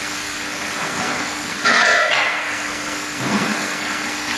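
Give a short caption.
Workshop hammering.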